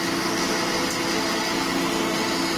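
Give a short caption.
Two-stage plastic raffia recycling extruder line running: a loud, steady machine drone made of several constant hums with a high hiss over them.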